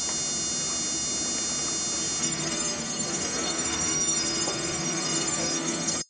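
Steady electrical hum and hiss with a row of thin steady high tones in the recording, nothing else standing out; it cuts to silence about five and a half seconds in.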